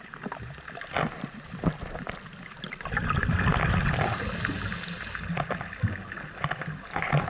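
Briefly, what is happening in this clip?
Scuba regulator breathing heard underwater.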